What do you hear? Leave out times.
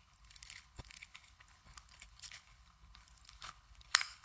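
Handling a plastic bow-shaped slime container and green putty slime: sharp plastic clicks and snaps, with crinkling of thin clear plastic and soft squishing as the slime is pulled out and shaped.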